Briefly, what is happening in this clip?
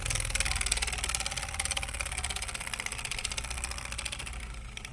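A Takara Dragoon MSUV Beyblade spinning on a stadium floor: a faint fast rattling whir.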